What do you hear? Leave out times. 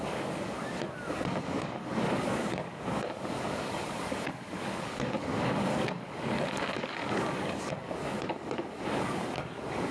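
Aerial firework shells bursting in a rapid, unbroken series of sharp bangs.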